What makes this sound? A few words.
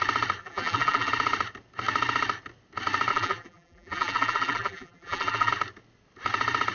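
airsoft gun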